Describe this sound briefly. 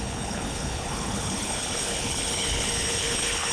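Twin 50 mm 12-blade electric ducted fans of an RC A-10 Warthog jet whining, with a few thin high tones, growing steadily louder as the plane approaches.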